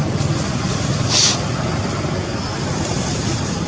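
Steady low rumble of background noise, like distant road traffic, with one short high-pitched squeak about one and a half seconds in.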